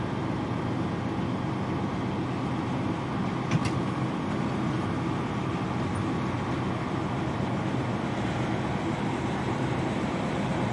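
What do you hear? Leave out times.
A truck's diesel engine running, with tyre and road noise, as the lorry drives at low speed.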